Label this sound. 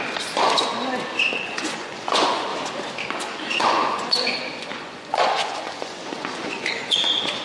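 tennis match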